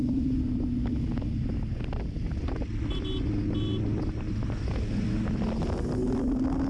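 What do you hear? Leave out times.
Kawasaki Z800 inline-four engine running at highway speed, mostly buried under heavy wind buffeting on the microphone.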